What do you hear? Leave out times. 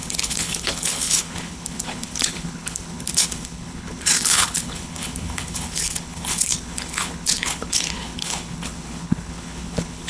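A person eating oven-fried chicken wings close to the microphone: irregular biting and chewing sounds, with a faint steady low hum underneath.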